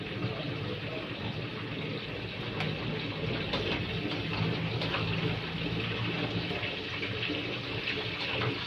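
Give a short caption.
Hot cooking oil sizzling in a wok as fried tofu cubes are lifted out, over a steady low hum.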